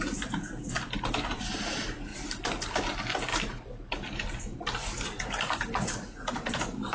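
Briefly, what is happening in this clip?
Typing on a computer keyboard.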